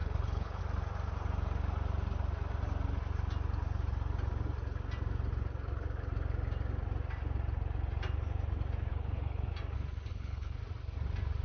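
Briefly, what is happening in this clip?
Farm tractor engine running steadily as the tractor drives over a rough dirt track, with a few light clicks and knocks over the engine.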